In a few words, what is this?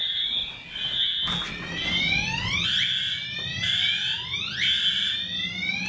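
fire alarm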